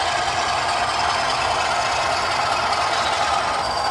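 Model diesel locomotive running along a curved track, giving a steady mechanical running noise.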